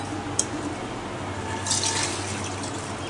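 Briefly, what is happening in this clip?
A few light metal clinks and taps as a stainless steel cup and mesh strainer are set down and handled.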